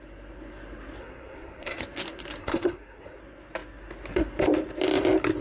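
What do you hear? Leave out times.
Clear plastic packaging crinkling and rustling as hands handle and unwrap small items, with irregular clicks and taps from the plastic.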